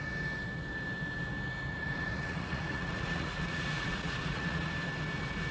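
Jet engines of a McDonnell F-4 Phantom II running on the ground: a steady high whine over a low rumble, growing slightly louder in the first moments and then holding steady.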